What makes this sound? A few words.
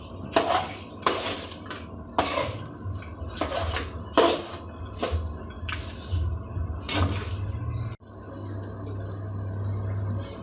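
spoon and pan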